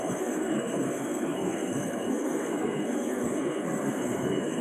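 Steady rushing of a shallow river running over rocks and small rapids.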